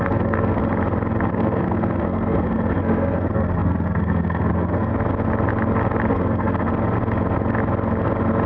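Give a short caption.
Calidus gyroplane's Rotax four-cylinder engine and pusher propeller running steadily, heard from inside the cockpit. The pitch shifts slightly a few times and dips briefly.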